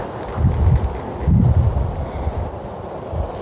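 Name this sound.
golf club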